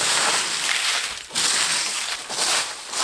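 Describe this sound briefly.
Push broom sweeping dry leaves across a wooden plank floor.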